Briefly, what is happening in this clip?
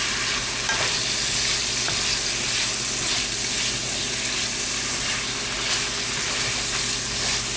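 Chunks of seasoned beef sizzling steadily in an oiled frying pan. A wooden spatula now and then scrapes and taps against the pan as the meat is stirred.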